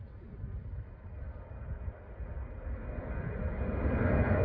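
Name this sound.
jet airliner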